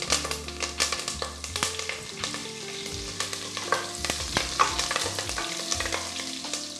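Curry leaves, fennel and cumin sizzling and crackling in hot groundnut oil in a pressure cooker, with many sharp pops, while a wooden spatula stirs and scrapes the pan.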